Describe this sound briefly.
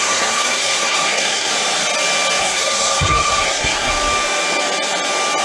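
Handheld hair dryer running steadily, a rush of air with a high steady whine, blowing wet poured acrylic paint across a canvas.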